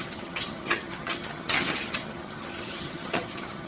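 Handling noises as a fan in a cardboard sleeve is fitted into a window opening: scattered clicks and knocks, with a longer rustle of cardboard about two seconds in, over a steady low hum.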